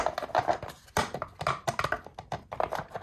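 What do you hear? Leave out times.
Plastic timing-belt cover being offered up to the engine by hand, with a quick run of light clicks and rattles as it knocks and slides against the engine's metal.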